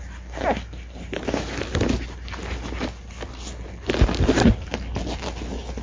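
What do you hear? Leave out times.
Newborn Cane Corso puppies nursing and squirming against their mother on a blanket strewn with straw: irregular soft rustling and crinkling.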